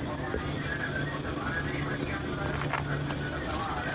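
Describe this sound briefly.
Night insects, crickets, trilling continuously: a fast pulsing trill with a higher steady one above it. A few faint clicks.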